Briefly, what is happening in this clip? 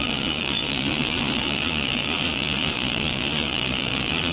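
RZFD-190 small paper bag machine running continuously: a steady mechanical whir with a strong high hiss.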